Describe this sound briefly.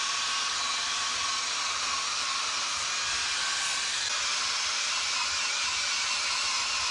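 A handheld cordless power tool running steadily while pressed against old log walls, abrading the weathered wood surface.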